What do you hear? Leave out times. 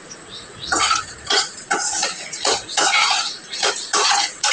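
A steel spoon stirring coriander seeds and dried red chillies in a dry stainless steel pan while they roast.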